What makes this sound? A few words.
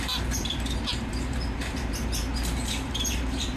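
finch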